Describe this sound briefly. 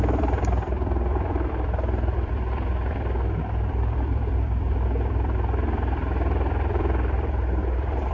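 Bell Boeing V-22 Osprey tiltrotor running, its Rolls-Royce T406 engines and rotors making a steady, loud aircraft noise.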